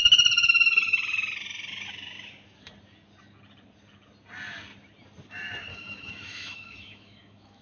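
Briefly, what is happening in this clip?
House crows cawing.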